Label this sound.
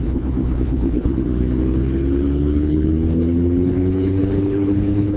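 motorcycle engine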